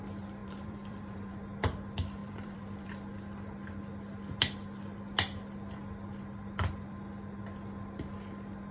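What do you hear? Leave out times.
Microwave oven running at 600 W, a steady low hum, with scattered light clicks and knocks.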